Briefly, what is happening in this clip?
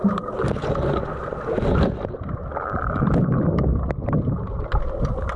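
Muffled underwater noise heard through a submerged camera: continuous low rumbling and gurgling of moving water and bubbles, with small clicks throughout.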